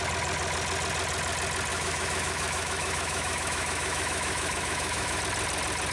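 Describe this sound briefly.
Ford 4000 three-cylinder diesel tractor engine idling steadily, run stand-alone out of the tractor.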